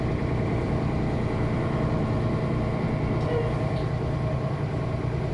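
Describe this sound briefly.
Engine and road noise heard inside the cabin of a moving city bus. The noise dips a few times and comes back.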